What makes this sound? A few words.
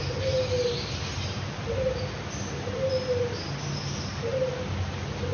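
monkey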